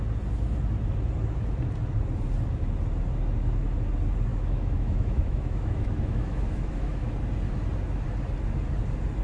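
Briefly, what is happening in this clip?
Inside the cabin of a moving BMW car: a steady low rumble of engine and tyre road noise while driving, with no belt squeal to be heard.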